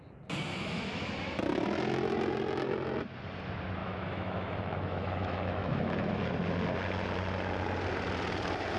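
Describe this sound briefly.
A Fairchild Republic A-10 Thunderbolt II jet flying low, its twin turbofan engines running loudly and steadily with a low droning hum.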